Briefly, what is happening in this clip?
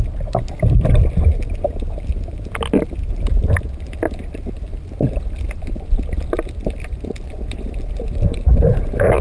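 Muffled water noise heard by a camera held underwater: low sloshing and rumbling.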